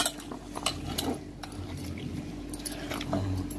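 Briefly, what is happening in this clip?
A hand squishing and mixing raw chicken with wet masala paste in an aluminium pot, with irregular sharp clinks of bangles knocking against the pot and each other.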